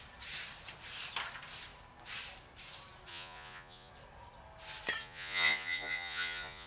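Soft broom swept over a dirt yard in a steady run of swishing strokes, then a cluster of sharp clinks from swept litter about five seconds in.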